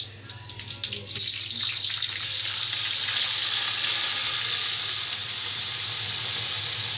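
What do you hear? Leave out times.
Whole spices crackling in hot oil in an aluminium pot.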